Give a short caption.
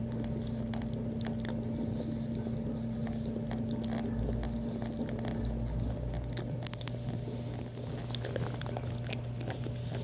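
English bulldog chewing and biting at a rubber balloon: irregular sharp clicks of teeth on the latex, over a steady low hum.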